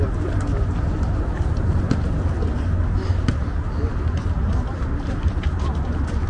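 Outdoor park ambience: indistinct chatter of passers-by and some bird calls over a steady low rumble, with scattered light clicks.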